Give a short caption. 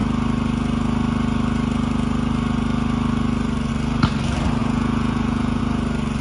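Boom lift's power unit running with a steady hum.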